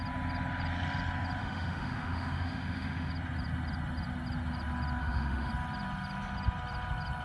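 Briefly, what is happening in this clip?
A distant self-propelled forage harvester chopping corn for silage: a steady low rumble with a held whine of the machine, unchanging throughout.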